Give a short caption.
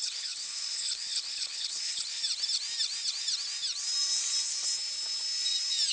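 Small rotary tool with a cut-off wheel cutting through a metal mower deck.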